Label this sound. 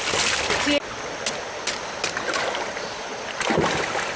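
stream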